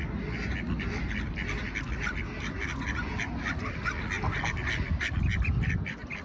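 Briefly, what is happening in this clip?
A flock of mallard ducks quacking.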